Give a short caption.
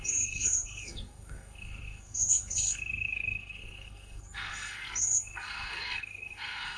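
Several wild birds calling together: short high chirps and whistled notes throughout.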